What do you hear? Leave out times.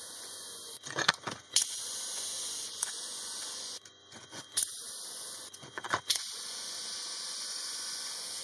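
TIG welding arc on steel plate, a steady high hiss at full 220 amps, with sharp crackles and clicks now and then and a low hum beneath.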